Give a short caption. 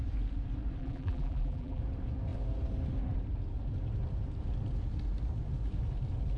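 Steady low rumble of wind and road noise on a moving bicycle's action camera during a ride, with a faint hum of traffic.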